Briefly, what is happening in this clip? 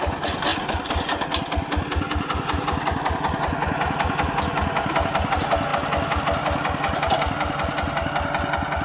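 Single-cylinder diesel engine of a two-wheel walking tractor running steadily with a rapid, even firing beat.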